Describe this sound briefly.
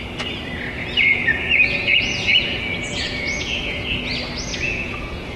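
Small birds chirping in short repeated phrases.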